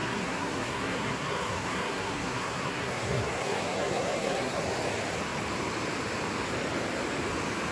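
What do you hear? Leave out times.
Steady rushing of a river's white water and waterfall close by.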